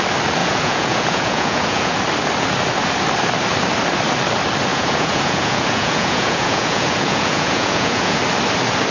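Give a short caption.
Floodwater of a swollen river rushing over rocks and a dam spillway: a steady, unbroken rush of noise.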